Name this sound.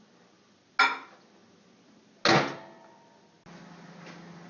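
moka pot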